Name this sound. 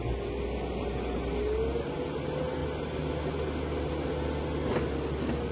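skid steer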